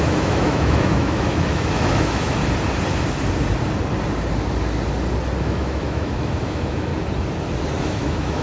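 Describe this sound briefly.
Rough ocean surf breaking and washing onto a beach, a steady rush of waves, with wind rumbling on the microphone.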